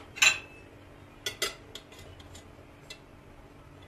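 Metal utensils clinking against a porcelain plate: two sharp clinks at the start, the second ringing briefly, two more about one and a half seconds in, then a few faint ticks as a cake server is worked under a slice of cake.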